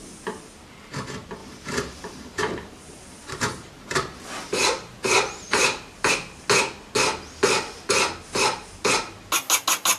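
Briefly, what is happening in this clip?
Hand-abrading a mahogany knife handle in a vise.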